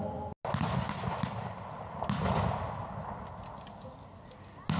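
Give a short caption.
Blank gunfire from rifles and a machine gun in a staged battle.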